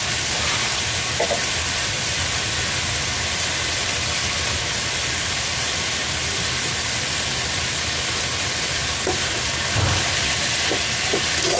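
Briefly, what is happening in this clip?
Chopped beef innards sautéing in a pan with a steady sizzle.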